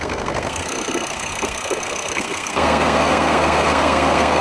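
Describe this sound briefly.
Engine-driven machinery running steadily with a low hum.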